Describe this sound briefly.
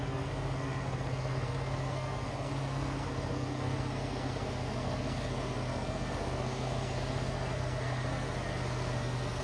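Heavy truck's diesel engine running with a steady low drone that holds one pitch.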